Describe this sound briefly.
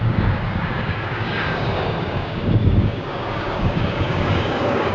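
Boeing 767 jet engines on final approach as the airliner passes low overhead.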